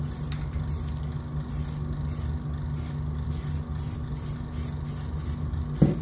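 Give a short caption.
Aerosol can of clear varnish being sprayed in many short hissing bursts over a wooden piece, with a few sharp knocks in between.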